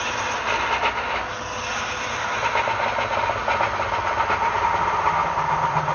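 Wood lathe running with a steady whine while a long hand-held turning tool cuts a spinning wooden workpiece, a continuous rasping scrape of the cut over the motor.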